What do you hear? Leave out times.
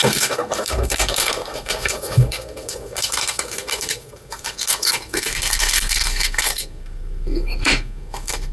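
Small clear plastic bags of glitter crinkling as they are handled and shaken, in several bursts of crackle with short pauses and a few clicks between.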